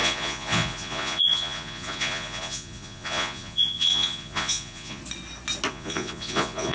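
Utensil tapping and scraping in a glass jar of minced garlic, with scattered clicks and knocks of handling. Two short ringing clinks stand out, the louder about a second in, and a sharp knock comes near the end.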